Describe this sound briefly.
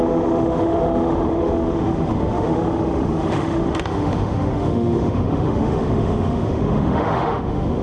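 Motorcycle engine running while riding, heard from the camera bike.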